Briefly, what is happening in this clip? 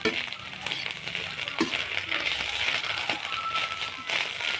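Shredded bamboo shoots and onion sizzling in hot oil in an iron kadai, stirred with a metal spatula that scrapes and clicks against the pan now and then.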